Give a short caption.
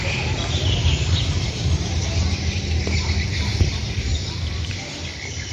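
Outdoor street ambience: a steady low rumble with faint high chirping of birds or insects.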